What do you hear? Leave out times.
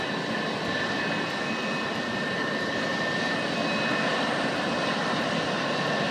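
Boeing 747-200F freighter's four jet engines running at taxi power.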